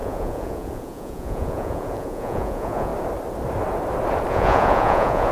Meyrueis, France - Wind in fir
An isolated fir is suffering in a strong wind.
30 April 2016